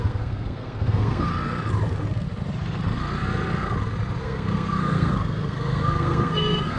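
Motorcycle engine running while riding, a steady low rumble whose pitch rises and falls several times with the throttle.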